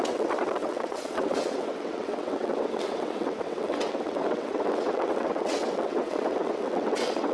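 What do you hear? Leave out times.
Industrial stainless-steel bakery mixer running with a steady mechanical whirr, broken by a few short hissing bursts.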